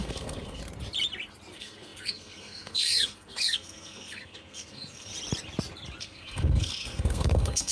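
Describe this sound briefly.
Budgerigars chirping and chattering in rapid, high, warbling runs, with a few dull thumps mixed in.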